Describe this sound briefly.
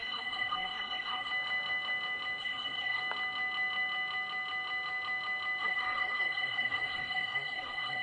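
Level-crossing warning bells ringing in a fast, steady pulse, warning of an approaching train while the barriers lower.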